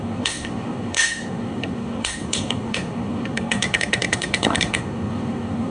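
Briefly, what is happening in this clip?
Hammer and trigger of a VFC HK417 gas-blowback airsoft rifle's trigger group worked by hand: sharp metallic snaps at irregular intervals as the hammer is released and recocked.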